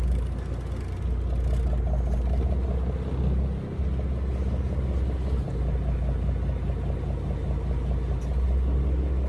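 Boat engine running steadily, a continuous low drone.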